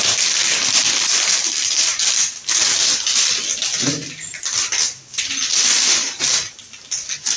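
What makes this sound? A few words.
plastic wrapping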